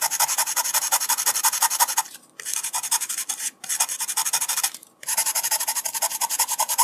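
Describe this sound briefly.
Fiberglass scratch pen scrubbed quickly back and forth across the edge contacts of a Macintosh SE/30 ROM module, in several runs of rapid rasping strokes with short breaks, to scrape off corrosion down to clean metal.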